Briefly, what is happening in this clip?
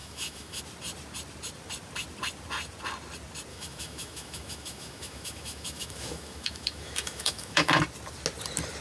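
Alcohol marker tip stroking on card stock, faint and repeated.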